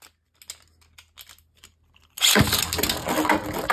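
Beyblade Burst Odax O2 top with a 4-star disc spinning in a plastic stadium: faint light ticking at first, then from about two and a half seconds in a loud, continuous rattling and scraping of plastic on plastic.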